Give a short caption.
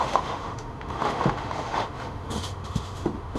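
Newspaper wrapping crinkling and rustling as a packed part is unwrapped by hand, with scattered scrapes and light knocks of handling among the packing in a cardboard box.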